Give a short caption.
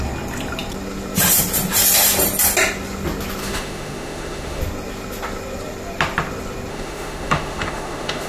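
Grated courgette being squeezed by hand, its juice dripping into a ceramic bowl, with bowls being handled on a wooden board.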